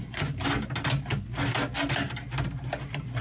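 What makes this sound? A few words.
duct crimper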